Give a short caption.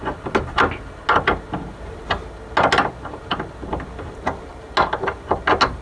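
Scattered clicks and light knocks from hand work tightening a wire connection on a DC breaker until it is snug.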